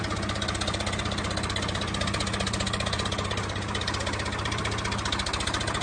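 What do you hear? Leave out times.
Engine sounds.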